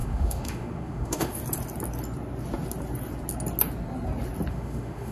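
Scattered light clicks and taps of a fine metal chain necklace and its round pendant being picked up and handled on a cloth-covered table.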